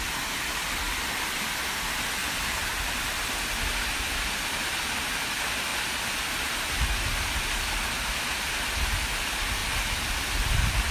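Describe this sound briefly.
A large waterfall rushing steadily into its pool, a constant hiss of falling water.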